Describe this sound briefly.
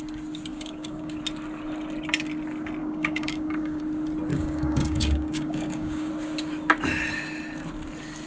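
A steady low hum under scattered light clicks and knocks.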